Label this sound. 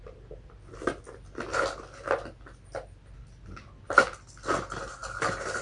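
plastic jewelry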